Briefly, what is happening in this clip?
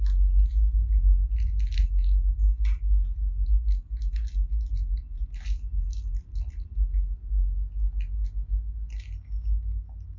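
Parchment paper crinkling and crackling in irregular bursts as hands roll a chocolate sponge cake up inside it, over a steady low rumble.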